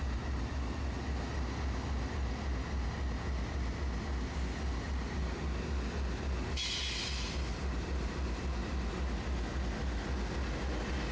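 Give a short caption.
CSX diesel locomotives accelerating past close by with a heavy, steady rumble of engines under load.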